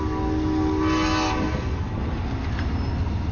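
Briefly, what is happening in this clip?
Amtrak passenger cars rolling past with a steady low rumble.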